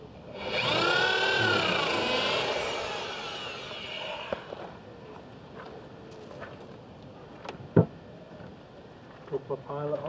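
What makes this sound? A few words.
electric drill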